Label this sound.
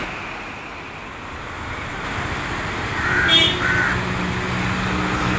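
river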